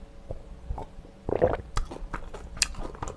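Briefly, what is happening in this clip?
Close-miked eating sounds: chewing, with many small crunches and wet mouth clicks.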